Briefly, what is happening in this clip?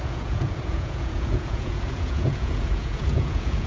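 Heavy rain beating on a car's roof and windshield, heard from inside the cabin, over the steady low rumble of the car creeping through floodwater.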